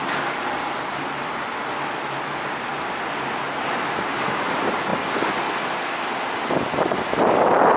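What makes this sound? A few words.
road traffic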